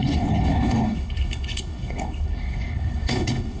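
Small metallic clicks and scrapes of a caliper slide and jaws being worked on a brass rifle case, with one sharper click about three seconds in.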